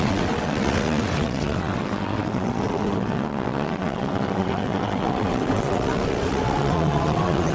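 Steady drone of a vehicle engine in busy street traffic, with a continuous hubbub of background noise.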